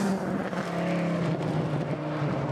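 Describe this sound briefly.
Rally cars on a gravel track, engines revving up and dropping back again and again through gear changes, with more than one car audible at once.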